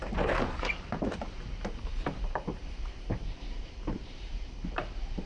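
A wooden front door being opened and handled, with soft steps: a short rustle about half a second in, then a string of light, irregular knocks and clicks, the sharpest about five seconds in.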